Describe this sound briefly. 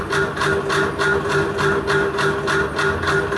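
A machine running steadily.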